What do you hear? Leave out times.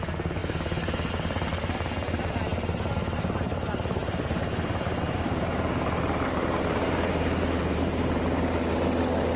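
Sikorsky VH-60N WhiteHawk helicopter flying close by: loud, steady main-rotor beat and turbine noise from its twin turboshaft engines.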